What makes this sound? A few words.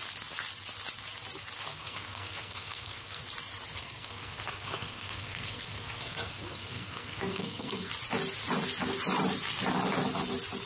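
frying food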